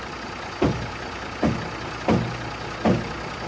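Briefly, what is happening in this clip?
The 1965 Mack B61 dump truck's turbocharged Thermodyne diesel runs steadily while the dump bed lowers.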